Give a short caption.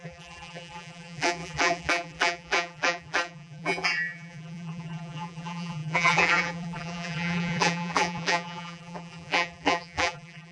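Hand hammer striking the split-open sheet-steel shell of a stock two-stroke Yamaha exhaust.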